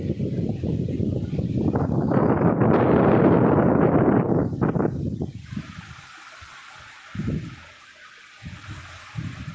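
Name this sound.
sea waves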